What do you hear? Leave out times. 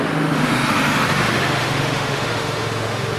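A motor vehicle passing by.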